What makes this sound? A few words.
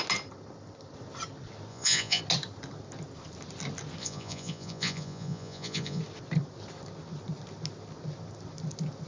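glass bowl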